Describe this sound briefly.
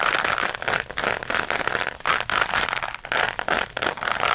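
Cardboard tube worked in both hands close to the microphone.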